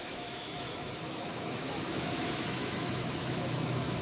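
Traffic on a rain-flooded street: a steady hiss of rain and wet road noise, with a heavy vehicle's engine growing louder from about two seconds in.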